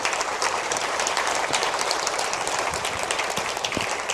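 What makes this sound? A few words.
audience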